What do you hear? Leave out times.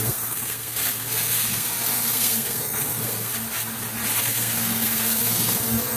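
Pressure-washer rotary surface cleaner running over wet concrete: a steady hiss of spray over a continuous low buzzing drone.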